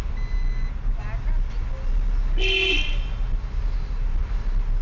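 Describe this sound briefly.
Car engine and road rumble heard from inside the cabin as the car drives slowly down a street.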